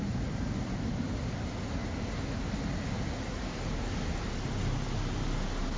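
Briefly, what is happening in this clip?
Harbour ferry's engine running, with the wake churning and rushing behind the stern.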